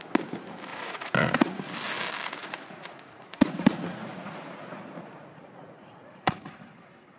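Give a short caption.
Fireworks display going off: many sharp bangs at irregular intervals as shells launch and burst, some coming in quick strings of pops, with rushing crackle between them.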